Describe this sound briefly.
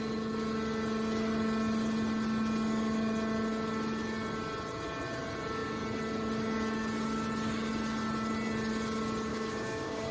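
Hydraulic scrap metal baler's power unit running with a steady, even hum.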